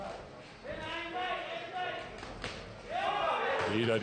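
Men's raised voices calling out in a large hall, with a few sharp knocks in between. A voice grows loud near the end.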